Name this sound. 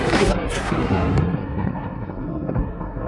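sound effect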